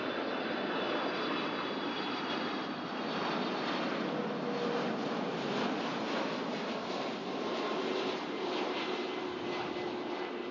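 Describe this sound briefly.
Large aircraft's engines growing louder as it approaches.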